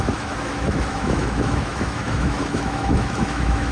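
A boat's engine running steadily, with wind buffeting the microphone in uneven gusts.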